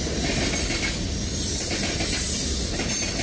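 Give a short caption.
Freight cars of a passing manifest train (boxcars, covered hoppers and tank cars) rolling by: a steady rumble of steel wheels on rail with regular clacks as the trucks cross rail joints.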